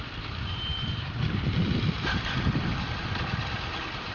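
Bass boat outboard motors idling and running at low speed, a low pulsing engine rumble that grows louder about one and a half seconds in.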